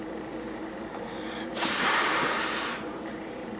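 A child blowing out two birthday candles: one long puff of breath, strong at first and trailing off, a little under two seconds in.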